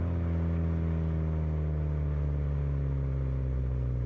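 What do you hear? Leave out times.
Exhaust note of a Volkswagen Touran's 1.4 turbo petrol four-cylinder through a full-length 60 mm straight-through aftermarket exhaust, heard right at the tailpipes while driving.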